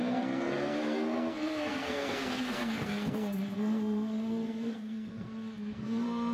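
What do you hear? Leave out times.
Ford Escort Mk2 historic rally car driven hard: the engine revs rise and fall repeatedly as it brakes, shifts and accelerates through corners over several passes.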